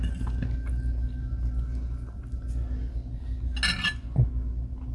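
A metal fork clinking against a ceramic plate, with a few light clicks of cutlery and one sharp clatter about three and a half seconds in, over a steady low room hum.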